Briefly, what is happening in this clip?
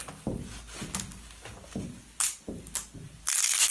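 Plastic laminating film and its backing sheet crinkling and rustling as they are peeled apart and handled, in irregular bursts of crackle.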